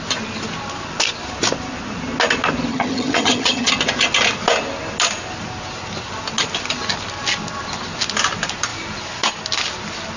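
Ducati Performance single-sided rear paddock stand clanking and clicking as it is rolled on its casters over concrete, its pin is fitted into the motorcycle's rear hub, and the bike is levered up onto it. It makes a string of sharp knocks, loudest about four and a half seconds in, with another loud knock near the end.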